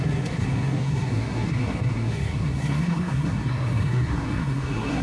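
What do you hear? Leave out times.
A steady low background rumble with no clear events.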